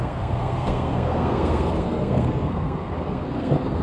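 Steady road traffic on a busy suburban road: cars driving past with a low engine hum. A couple of light knocks near the end.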